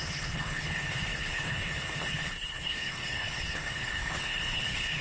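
Steady chorus of tropical forest insects: a high shrill hiss with two held whining tones under it, a higher tone that comes and goes every second or two, and a few faint ticks.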